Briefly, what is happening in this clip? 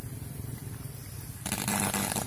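Overhead electrical cable shorting out in the rain: two bouts of loud, crackling, buzzing arcing.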